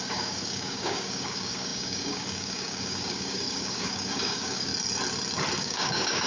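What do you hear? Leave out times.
Diesel engine of a Hyundai crawler excavator running steadily as it works a pile of broken rock.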